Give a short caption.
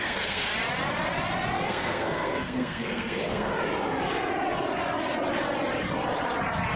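Turbine engines of a giant-scale RC Tornado model jet making a fast pass.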